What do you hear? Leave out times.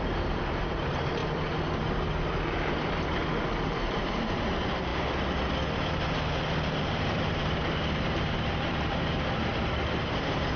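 Heavy-duty wrecker tow truck's diesel engine idling with a steady low hum.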